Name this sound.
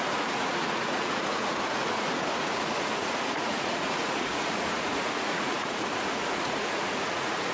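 waterfall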